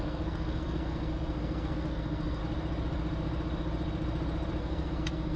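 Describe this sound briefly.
Light-aircraft piston engine idling steadily, heard from inside the cockpit.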